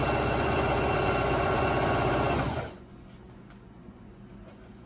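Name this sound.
sewing machine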